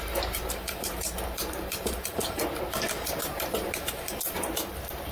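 Wooden spoon stirring thick quinoa porridge in a stainless steel Instant Pot inner pot: faint, quick, irregular clicks as the spoon knocks against the pot, stopping near the end.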